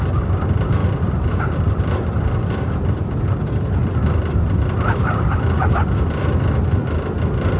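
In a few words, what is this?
wind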